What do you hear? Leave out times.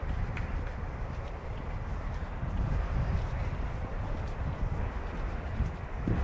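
Wind buffeting the GoPro Hero 10's built-in microphone, a steady low rumble, with faint voices of passersby coming through now and then.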